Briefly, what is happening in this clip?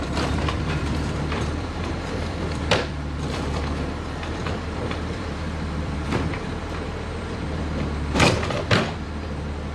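Automated side-loader garbage truck's diesel engine running while its lift arm dumps a yard-waste cart, with several sharp bangs of the cart against the truck.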